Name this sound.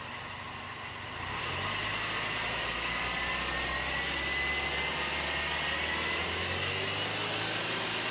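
car engine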